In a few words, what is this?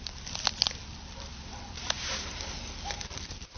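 rustling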